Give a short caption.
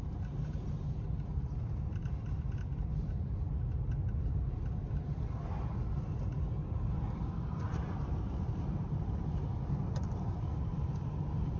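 Steady low rumble of a car driving, heard from inside the cabin: road and tyre noise with the engine underneath.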